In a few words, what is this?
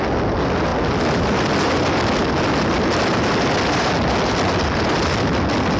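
wind noise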